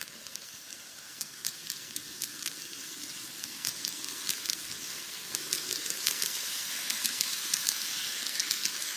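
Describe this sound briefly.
N-gauge model train (TOMIX Kintetsu 80000 series Hinotori, six cars) running on track: a steady hiss of motor and wheels with fast light clicks as the wheels cross rail joints, growing louder as it approaches.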